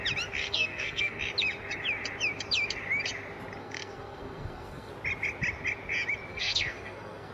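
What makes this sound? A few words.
bird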